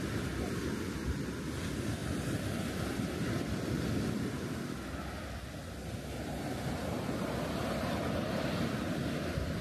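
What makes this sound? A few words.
ocean waves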